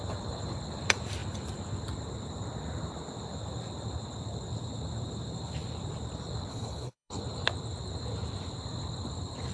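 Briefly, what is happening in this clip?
Crickets trilling steadily in two high, unbroken tones.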